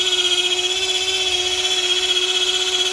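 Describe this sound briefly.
Motor of a small battery-powered electric garlic chopper running with a high whine as its blades spin up and chop food in the bowl.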